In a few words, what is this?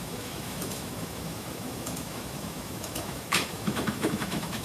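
clicks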